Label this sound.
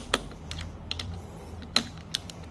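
torque wrench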